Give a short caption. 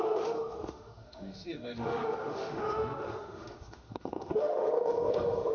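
Shelter dogs barking in their kennels, a near-continuous din with whining and howling notes that rise and fall in pitch.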